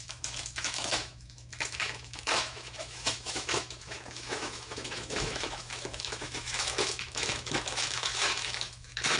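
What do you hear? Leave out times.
Paper packaging crinkling, rustling and tearing as a package is unwrapped by hand.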